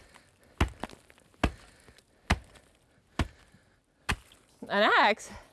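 An axe blade chopping into the ice on a frozen path: six sharp strikes, evenly spaced a little under a second apart. Near the end a child's voice calls out.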